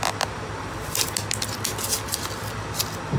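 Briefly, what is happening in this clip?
Hands handling a white plastic power adapter and cardboard packaging, giving scattered light clicks and taps.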